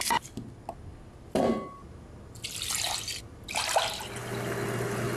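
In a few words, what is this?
pouring water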